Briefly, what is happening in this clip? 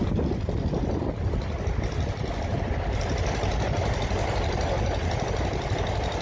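Steady low mechanical rumble of running machinery.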